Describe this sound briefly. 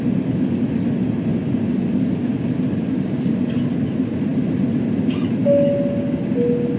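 Steady low cabin roar inside an Airbus A340-300 airliner in flight.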